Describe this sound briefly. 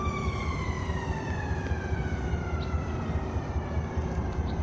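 Approaching GE AC44i diesel-electric freight locomotive: a steady low rumble.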